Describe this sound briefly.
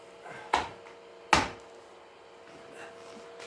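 Handling noise from assembling a DXRacer Tank gaming chair: irregular sharp clicks and knocks of hard chair parts being pushed to snap into place.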